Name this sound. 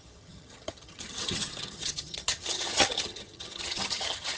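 card pack wrapper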